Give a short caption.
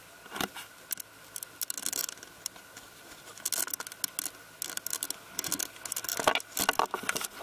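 Small ferry boat's engine running under way.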